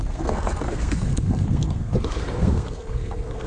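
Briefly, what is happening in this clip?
Kayak paddle strokes dipping and splashing in the water, with wind buffeting the microphone.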